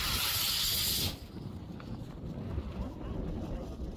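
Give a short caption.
Estes D12-5 black-powder model rocket motor firing at lift-off.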